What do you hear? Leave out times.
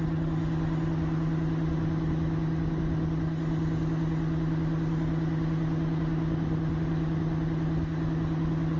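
Fire apparatus diesel engine running at a steady idle: a constant low drone in two pitches.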